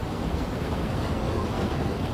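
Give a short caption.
An articulated SOR NB 18 CNG city bus driving slowly past, its engine and its tyres on the snowy road making a steady rushing noise.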